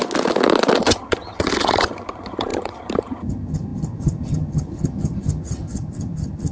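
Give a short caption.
Dry baking prep by hand: a plastic packet of chocolate cake mix crinkling and clicking as it is handled, the powder poured into a ceramic bowl.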